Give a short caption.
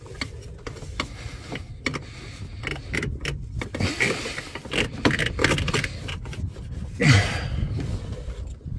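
Hands working coolant hoses and fittings in a van's engine bay: intermittent rustling and scraping of rubber and plastic parts.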